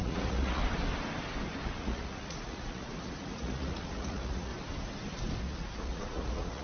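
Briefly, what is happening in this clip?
Thunderstorm recording: steady rain with rolling thunder.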